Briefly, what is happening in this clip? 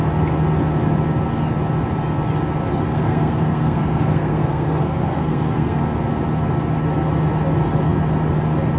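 Steady cabin noise of a Boeing 737-800 climbing out after takeoff, heard from a window seat beside the CFM56-7B turbofan. It is a loud, even drone with a low hum and several steady whining tones above it.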